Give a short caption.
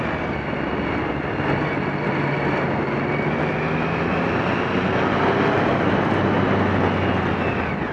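Motorcycle engine running at road speed, heard from the bike being ridden, mixed with steady wind rush on the microphone.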